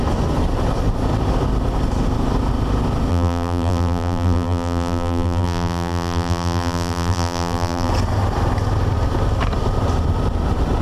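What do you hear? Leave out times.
Single-cylinder dual-sport motorcycle engine running while riding on a dirt road.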